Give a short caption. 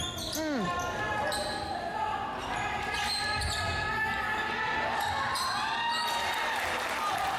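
Basketballs bouncing on a hardwood gym floor, with girls' voices calling out, all echoing in a large gym.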